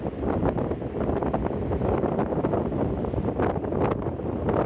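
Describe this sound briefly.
Wind blowing hard across the microphone in uneven gusts, over the wash of waves breaking on a sandy shore.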